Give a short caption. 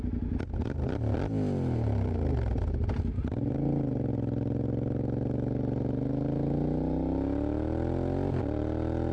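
Yamaha Tracer 7's parallel-twin engine running loud through a GPR exhaust with the dB killer removed, accelerating up through the gears. The revs climb and are cut sharply at each quickshifter upshift, with stretches of steady cruising between the runs.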